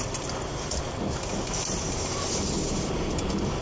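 Car cabin noise as the car moves off: a steady low engine and road rumble with a few light clicks and rattles, one sharper knock about a second in.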